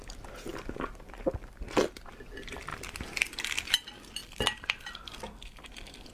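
Fingers peeling the shell off a boiled fertilized egg (huozhuzi): irregular crisp cracks and clicks as pieces of eggshell break and come away.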